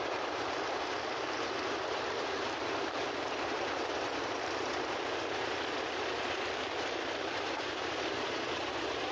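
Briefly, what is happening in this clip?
Martin Mars flying boat's four radial piston engines and propellers running while its hull plows through the water with a steady rush of spray.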